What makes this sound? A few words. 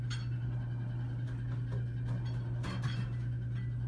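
dishes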